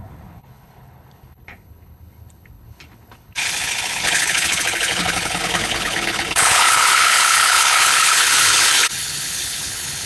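Electric jigsaw cutting an aluminum trim strip. The saw starts sharply about a third of the way in, runs louder for a couple of seconds near the end as the blade bites, then drops back to a lower level.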